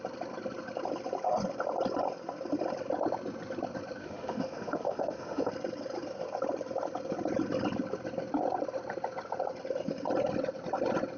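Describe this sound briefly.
Small outboard-powered fishing boat under way: water rushing and splashing against the hull over a steady outboard motor.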